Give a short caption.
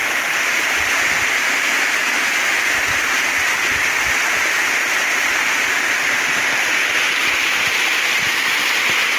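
Small waterfall pouring over rocks into a stream pool.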